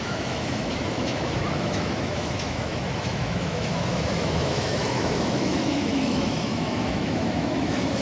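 Steel roller coaster train running along its track: the steady, loud noise of the wheels on the rails.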